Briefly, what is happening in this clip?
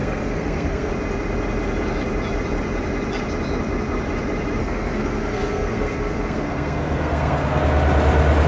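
Two-stroke EMD diesel engines of CIÉ 141 class locomotives B141 and B142, running steadily at low power.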